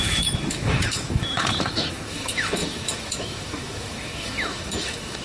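Tomatoes being cut by hand on a bonti, a curved iron blade held upright under the foot: scattered soft clicks and knocks, the sharpest about a second in.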